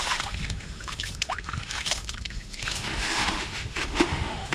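Plastic bucket dipped into shallow river water at the bank, scooping it up with irregular splashing, sloshing and trickling, to wet a bucket of groundbait.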